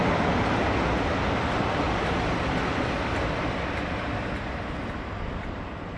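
Two Class 47 diesel locomotives running light in tandem, their engines and wheels a steady rumble that fades as they pull away.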